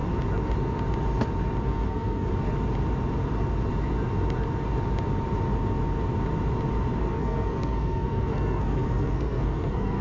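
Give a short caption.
Steady cabin drone of an Airbus A220-300 airliner in flight, heard from a window seat: a loud, even rush of engine and airflow noise.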